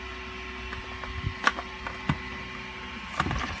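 A 3D printer's stepper motors humming a steady tone that stops near the end. A few sharp clicks of hard 3D-printed plastic parts knocking together as they are handled.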